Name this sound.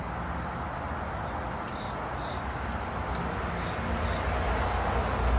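insects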